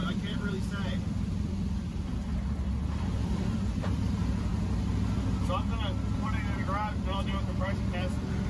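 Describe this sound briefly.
Twin-turbo destroked 6-litre V8 of a 1957 Chevy pickup running under way, heard from inside the cab as a steady low drone mixed with road noise.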